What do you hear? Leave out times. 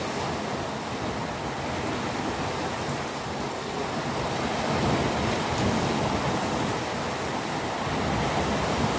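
Steady rushing wash of the sea mixed with wind, with no distinct breaking waves and only gentle swells in loudness; wind flutters on the microphone.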